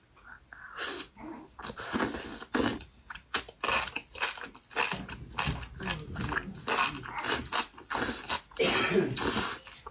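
Close-miked slurping of saucy enoki mushroom strands, an irregular run of wet sucking bursts that grows denser and louder near the end.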